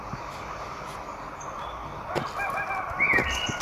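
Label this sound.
bird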